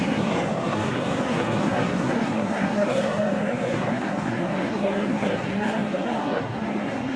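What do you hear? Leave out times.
A pack of hobby stock race cars running laps on a dirt oval, their engines loud and overlapping, the pitch rising and falling as cars accelerate off the turns and pass by.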